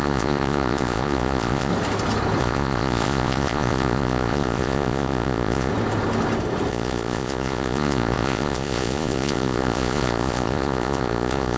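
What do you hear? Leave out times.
A vehicle's engine and tyres driving on a snow-packed dirt road: a steady drone that swells a little now and then.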